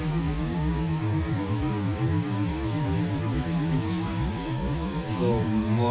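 Motorcycle engine running at low speed in slow traffic, a steady hum whose pitch wavers slightly as the throttle changes.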